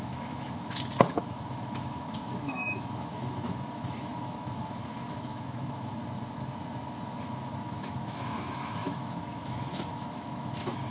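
Steady low machine hum with a faint steady whine above it, and one sharp knock about a second in.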